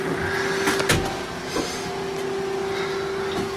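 A steady hum holding one even tone, with a single sharp click about half a second in.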